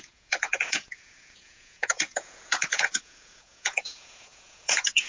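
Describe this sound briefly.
Typing on a computer keyboard: quick runs of keystrokes in short bursts with brief pauses between them, picked up by a video-call microphone.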